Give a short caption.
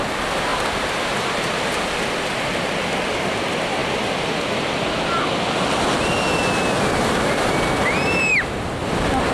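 Sea surf breaking and washing up a sandy beach: a steady rush of waves.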